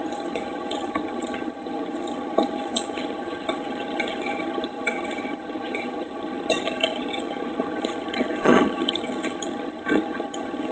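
Metal forks clinking and scraping on ceramic dinner plates, a scatter of small ticks with one much louder clack about eight and a half seconds in. A faint steady hum runs underneath.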